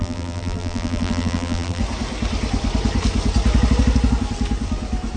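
Small motorcycle engine running at low speed, a rapid steady chugging that swells to its loudest about three and a half seconds in, then eases off.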